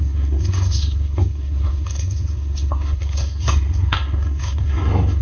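Light clicks and taps of a spoon and small plastic pudding cups being handled, over a steady low hum.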